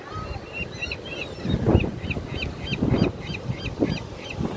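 Several gulls calling in quick series of short, repeated notes, about three or four a second at two different pitches, stopping shortly before the end. Under them runs a low rush of surf and wind on the microphone that swells loudest twice in the middle.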